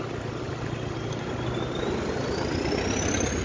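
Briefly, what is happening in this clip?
Scooter engine running at riding speed, with wind and road noise on the rider's microphone as it travels over a rough dirt road.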